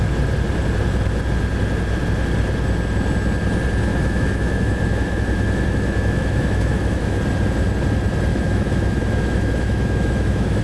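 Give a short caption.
Steady, loud drone of a running vehicle engine with fast low pulsing and a constant high whine, unchanging throughout.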